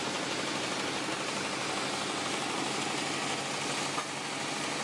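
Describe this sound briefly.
Sawmill engine running steadily, an even mechanical noise.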